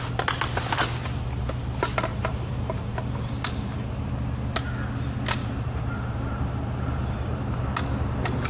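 A few short, sharp clicks and knocks, several close together about half a second to half a second in, then single ones every second or two, over a steady low hum.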